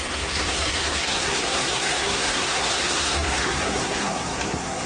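Twyford Sola rimless wall-hung toilet flushing from its concealed cistern: a steady rush of water swirling around the pan, loudest about halfway through and easing a little toward the end.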